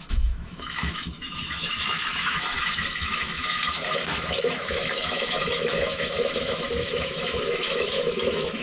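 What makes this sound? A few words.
pouring water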